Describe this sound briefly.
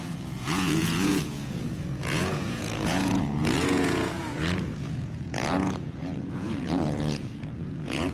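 Motocross dirt-bike engines revving on a track, pitch rising and falling again and again as the riders open and close the throttle over the jumps.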